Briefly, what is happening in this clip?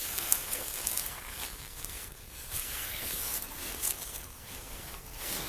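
Rustling of leaves and undergrowth with scattered small snaps and clicks, like footsteps and hands working through forest plants.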